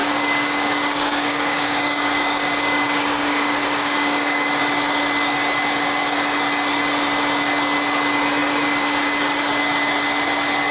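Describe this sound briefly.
Handheld hair dryer running steadily on one setting, drying wet acrylic paint: a rush of air with a steady low motor hum and a thin high whine.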